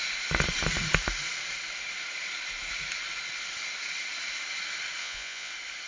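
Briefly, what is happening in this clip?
Whitewater rapids rushing steadily, heard from a kayak running through them.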